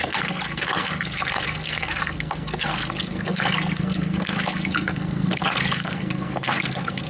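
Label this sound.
water splashing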